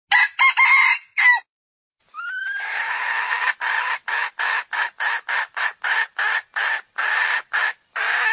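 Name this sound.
junglefowl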